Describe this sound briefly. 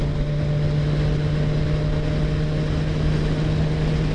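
Motorcycle engine running under way at a steady, slowly climbing pitch, with wind rushing past.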